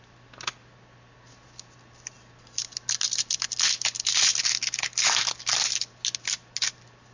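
A trading card pack's wrapper being torn open and crinkled by hand: a run of crackling rustles starting about two and a half seconds in and lasting some four seconds.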